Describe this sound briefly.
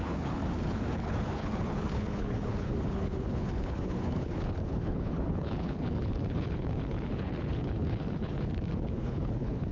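Kawasaki Ninja ZX-10R's inline-four engine running at cruising speed under a steady rush of wind over the microphone; the engine note drifts slowly up and down.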